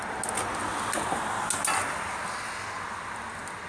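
Wood fire burning in a rocket stove's feed tube, a steady rushing hiss of the draft, with four sharp clicks or knocks in the first two seconds.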